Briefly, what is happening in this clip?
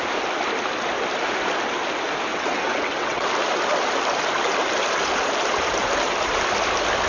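Shallow stream running steadily over rocks, a continuous rushing, babbling water sound.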